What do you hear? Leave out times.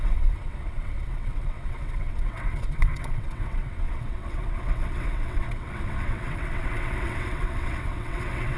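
Off-road motorcycle ridden over a rough rocky trail, heard from a helmet-mounted camera: a steady engine drone and rumble mixed with wind on the microphone.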